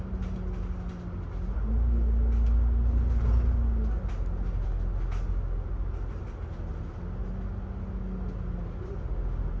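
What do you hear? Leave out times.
Double-decker bus engine running under way, heard from inside the bus.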